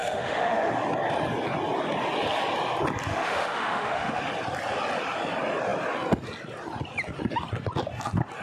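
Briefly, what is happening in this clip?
Fast stream water rushing over rocks, a steady noise.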